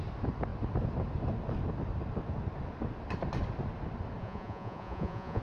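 Noise inside a moving vehicle: a steady low rumble of the ride with frequent small rattles and creaks, and two sharper clicks about three seconds in.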